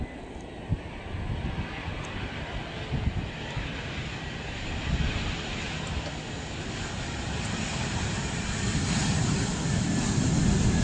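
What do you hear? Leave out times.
Bombardier Global 6000 business jet landing, its twin Rolls-Royce BR710 turbofans growing louder through touchdown and the rollout.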